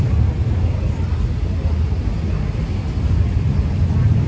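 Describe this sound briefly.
Town street ambience: car traffic rumbling on the street beside a pedestrian square, swelling and fading as vehicles pass, with indistinct voices of passers-by.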